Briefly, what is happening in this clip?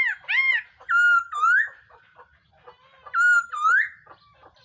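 Black-throated laughingthrush singing.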